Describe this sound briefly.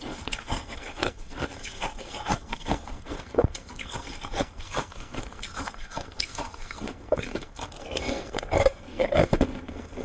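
Close-miked crunching of shaved ice and blue ice chunks being bitten and chewed: a dense, irregular run of crisp crackles and clicks, with a spoon scraping through the shaved ice.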